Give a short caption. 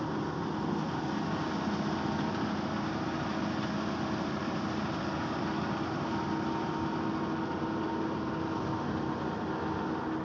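Tractor-powered rice thresher running steadily under load as rice straw is fed in: a dense, continuous mechanical whir and rattle over the steady drone of the New Holland 480 tractor's diesel engine driving it.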